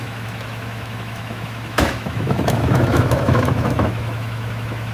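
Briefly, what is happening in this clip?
McNeilus rear-loader garbage truck's diesel engine idling steadily, while a plastic wheeled trash cart is rolled up and tipped by hand into the hopper.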